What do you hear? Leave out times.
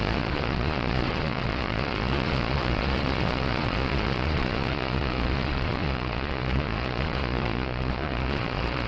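Aprilia Pegaso 650 Cube motorcycle's single-cylinder engine running at road speed under a steady, loud rush of noise, with its pitch shifting slightly.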